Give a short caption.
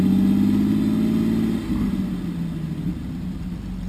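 Engines of lifted off-road rigs revving up and easing off in three long swells as they crawl up a rocky ledge, the loudest as one rig passes close by.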